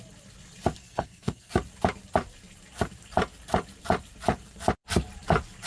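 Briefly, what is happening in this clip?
A run of sharp knocks.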